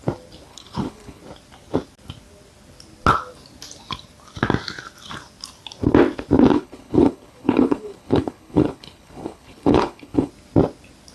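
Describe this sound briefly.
Close-miked biting and chewing of a chunk of 'Giant' (Исполин) eating chalk.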